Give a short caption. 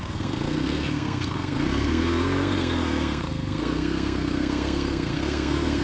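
Dirt bike engine running on a trail ride, its revs rising and falling with the throttle.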